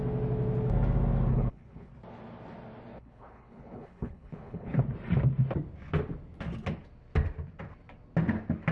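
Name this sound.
household objects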